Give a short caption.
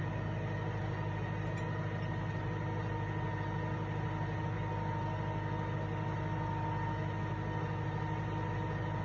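Farm tractor engine running steadily under load while pulling a rear-mounted implement along the field rows: an even, loud drone with a strong low hum and a few steady tones above it.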